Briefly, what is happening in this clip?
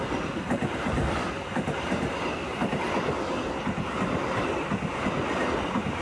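Indonesian passenger train's diesel locomotive approaching: its horn sounds one long blast.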